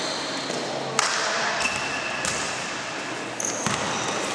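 Basketball dribbled on an indoor hardwood court, with a few sharp bounces standing out, and short high sneaker squeaks from players cutting on the floor, over the steady noise of a gym hall.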